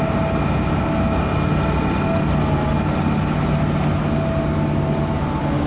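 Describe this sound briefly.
Hitachi Zaxis 350 excavator's diesel engine and hydraulics working steadily under load, the engine note shifting in pitch as the machine digs and swings.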